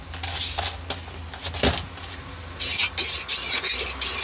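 Kitchen knife being sharpened on a whetstone: a few light scrapes, then from about three seconds in quick, even rasping strokes, about three a second.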